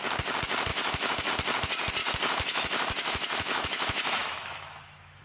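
IWI Uzi pistol in .22 LR fired semi-automatically in rapid succession, some two dozen sharp shots at about five or six a second. The pistol cycles through the magazine without a jam on CCI Mini Mag ammunition. The firing stops about four seconds in, and the echo trails off.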